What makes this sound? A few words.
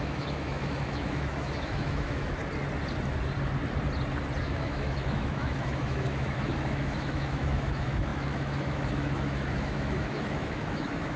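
street ambience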